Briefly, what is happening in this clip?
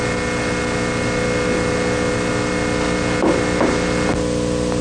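Steady electrical hum.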